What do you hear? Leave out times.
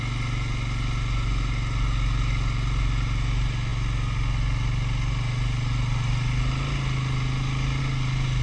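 Polaris Sportsman 570 ATV's single-cylinder engine running steadily as the quad rolls along a dirt trail.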